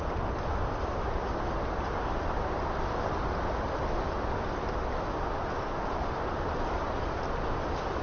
Late evening recording at Birchen Copse on the edge of Woodcote. The recording is underpinned by the movement of the woodland canopy in the wind, the quiet rumbling drone of traffic on the A4074, trains on the Reading to Oxford mainline and planes high overhead. Piercing this are the rustles of small animals nearby, the creaking of trees in the breeze and an owl further into the woodland. Recorded using a spaced pair of Sennheiser 8020s at head height on an SD788T.
Reading, UK, 9 April 2017